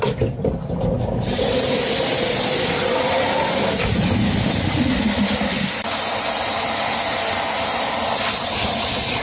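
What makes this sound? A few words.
running tap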